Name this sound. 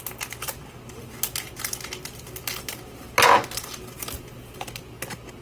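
card pack wrapper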